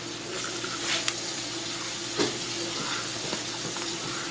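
Beef tripe frying in hot fat in a pan: a steady sizzle with a few sharp pops.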